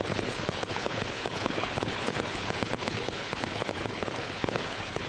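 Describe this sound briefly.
Fireworks display.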